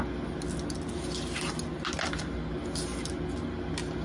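A few soft taps and rustles of tarot cards being handled and set down, over a steady low electrical hum.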